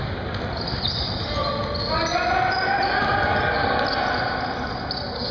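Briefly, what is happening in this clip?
Basketball being dribbled on a hardwood gym floor during play, with players' voices and calls ringing through the hall.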